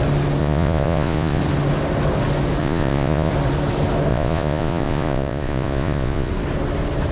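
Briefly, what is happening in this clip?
Motorboat engine running steadily under way, with water rushing past the hull and wind buffeting the microphone.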